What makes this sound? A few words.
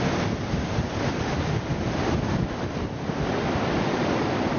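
rushing water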